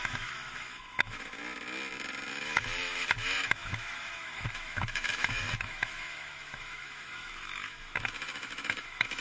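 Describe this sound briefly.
Motocross dirt bike engine revving up and down as it is ridden hard around the track, the pitch rising and falling over and over, with wind rushing over the helmet-mounted microphone.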